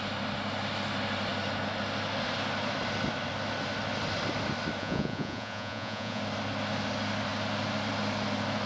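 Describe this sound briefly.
CLAAS Xerion tractor's diesel engine running steadily under load while pulling a soil-working implement, a constant drone with a low hum.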